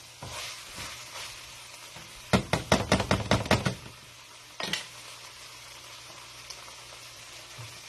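Shrimp and tofu frying in a pan, with a steady sizzle. About two and a half seconds in comes a quick run of sharp knocks, with one more a second later.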